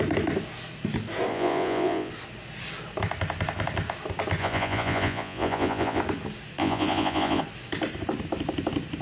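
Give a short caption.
Fast typing on an NK65 Entry Edition mechanical keyboard fitted with Aqua King linear switches in a translucent polycarbonate case: rapid key clacks in runs, with brief pauses between bursts. The stabilizers are freshly lubed with Krytox 205g0.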